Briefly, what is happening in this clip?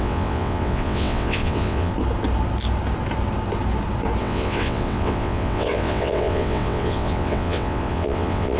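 A mouthful of baked donut filled with whipped cream being chewed.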